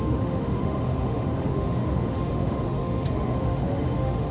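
Steady cabin noise of a Boeing 737 MAX 8 in its climb after takeoff: the CFM LEAP-1B turbofans and rushing air heard from inside the cabin, deep and even, with a thin steady tone above it. A brief click about three seconds in.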